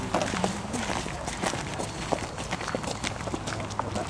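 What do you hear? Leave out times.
Footsteps of people walking, an irregular run of scuffs and knocks, with faint voices talking in the background.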